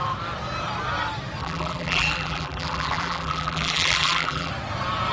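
A flock of white domestic geese honking, many short calls overlapping and repeating, over a steady low rumble. A short rushing hiss stands out about three and a half seconds in.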